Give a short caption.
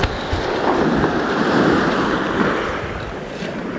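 Shallow surf washing and breaking around the wader, with wind buffeting the microphone; the rush swells and eases with each wave.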